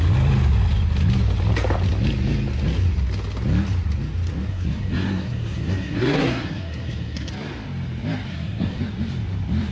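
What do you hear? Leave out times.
Triumph Tiger 900's three-cylinder engine revving off-road, its note rising and falling with the throttle.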